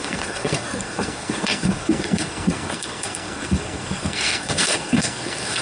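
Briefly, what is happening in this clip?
Scattered small clicks and taps of a plastic squeeze tube of chili paste being handled and opened, its cap twisted off.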